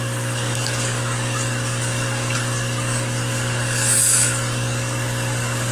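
Aquarium air pump humming steadily, a low electric buzz with overtones, driving an airstone that aerates a brine shrimp hatching container, over a faint hiss; a brief louder hiss comes about four seconds in.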